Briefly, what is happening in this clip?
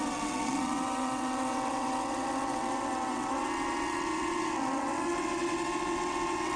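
Kelpie 3 cinewhoop FPV drone in flight, its ducted propellers and motors giving a loud, steady whine heard up close from the camera on board. The pitch wavers up and down with the throttle, dipping briefly several times.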